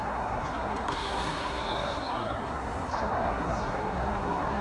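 Steady outdoor background noise with a few faint, high bird chirps over it.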